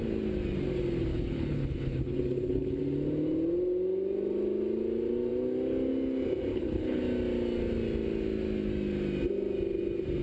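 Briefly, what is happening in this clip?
Audi R8 engine through a Kreissieg aftermarket exhaust, pulling through city traffic.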